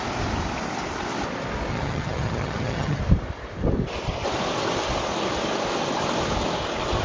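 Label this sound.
river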